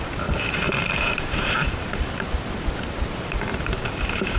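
Light scuffs and short clicks of handling, with a busier cluster about half a second in, as a freshly caught small snook is grabbed by the lip and held up, over a faint low rumble of wind on the microphone.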